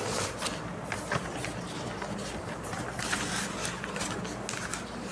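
Sheets of paper rustling and handled in the hand, with scattered light clicks, over a faint steady low hum of room tone.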